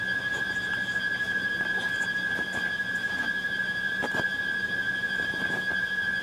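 A steady, high-pitched tone held without a break, with a few faint knocks about four and five and a half seconds in.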